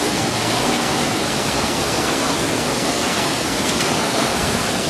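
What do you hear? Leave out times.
Steady, even rushing hiss of outdoor background noise, like running water or wind, with a few soft low bumps from handling.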